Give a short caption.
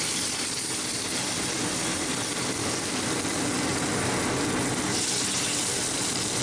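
Battered chicken bubbling in a deep-fat fryer over a steady rumbling noise.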